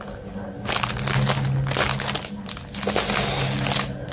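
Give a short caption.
Cross-stitch kit packaging crinkling and rustling as it is handled, in short irregular spells.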